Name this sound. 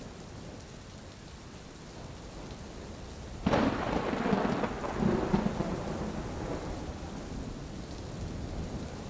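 thunderstorm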